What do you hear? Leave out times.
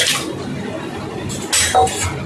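Sambhar boiling in a wide metal pot, thick bubbles popping and gurgling in short bursts.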